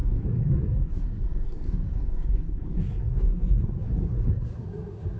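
Low, steady rumble of road and tyre noise inside the cabin of a moving Tesla Model 3, an electric car with no engine note, at about 40 km/h. The rumble drops in level about four and a half seconds in.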